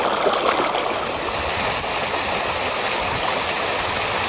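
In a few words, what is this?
stream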